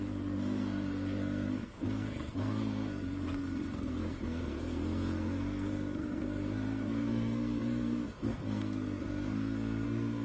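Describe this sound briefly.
2022 Beta 300 RR two-stroke enduro motorcycle running under load while being ridden on a trail, its engine note dipping briefly a few times as the throttle comes off, with occasional knocks.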